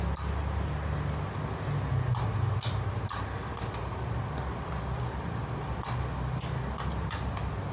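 Clear-glue water slime being pressed and kneaded by hand on a wet mat, giving irregular sharp wet clicks and pops, about a dozen of them, as trapped air and liquid squish out.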